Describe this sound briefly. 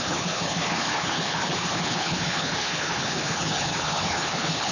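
Steady, loud mechanical din with a low hum underneath, holding without letup.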